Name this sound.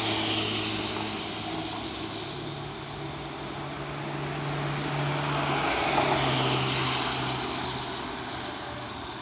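engine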